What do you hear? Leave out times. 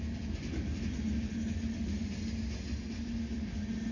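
Slow-moving freight cars of a CSX manifest train, covered hoppers and tank cars, rolling past: a steady rumble of steel wheels on rail with a low steady hum beneath it.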